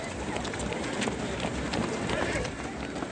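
Footsteps of a large pack of half-marathon runners on an asphalt road: many running shoes striking the road in a dense, uneven patter, with indistinct voices of people nearby.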